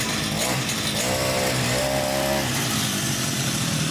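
Petrol brush cutter engine idling, its throttle blipped about three times in the first half so the pitch rises and falls, then settling back to a steady idle.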